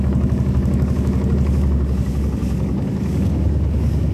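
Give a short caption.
Motorboat engine running steadily while underway, heard from on board.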